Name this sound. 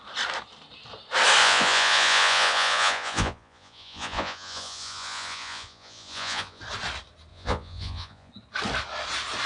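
cardboard box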